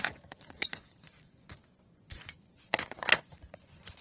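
AA batteries being pushed into a toy's plastic battery compartment: a few sharp clicks and knocks of battery on plastic, a group near the start and a louder group about three seconds in, with faint handling rustle between.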